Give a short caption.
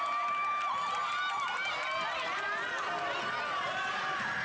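Players' sneakers squeaking on a hardwood gym floor as they run, with many short curving squeaks and a few held ones, over steady crowd voices from the stands.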